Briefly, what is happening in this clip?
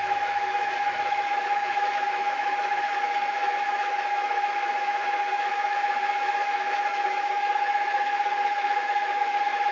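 A 40-year-old metal lathe running at steady speed, its drive giving a constant mechanical whine on one steady pitch, while a 0.5 mm drill is fed by hand into the spinning brass.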